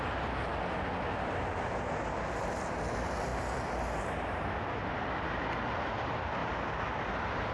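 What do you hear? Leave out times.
Road traffic: cars, vans and pickup trucks passing on a multi-lane road, a steady wash of engine and tyre noise.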